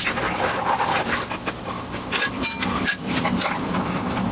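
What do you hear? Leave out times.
Small screws being undone with a hand screwdriver and a plastic cover lifted off the underside of a turntable: scattered light clicks and taps of metal and plastic, irregularly spaced, over a faint steady hum.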